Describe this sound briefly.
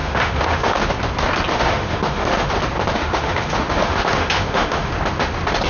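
Rain pattering on a canvas wall tent: a dense, irregular tapping with a few louder ticks.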